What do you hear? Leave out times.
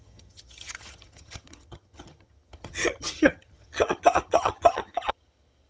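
McDonald's paper delivery bag crinkling and rustling as it is picked up and handled.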